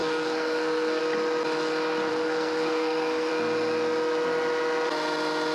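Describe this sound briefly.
DeWalt benchtop thickness planer running with a steady multi-pitched whine.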